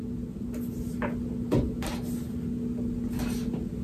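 Desk grommet knocking and scraping as it is pushed into a freshly cut hole in the desktop: a few light knocks, with one sharper knock nearly two seconds in. The grommet is a snug fit that will not go in any further. A steady low hum sits underneath.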